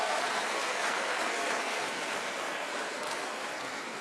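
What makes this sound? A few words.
applause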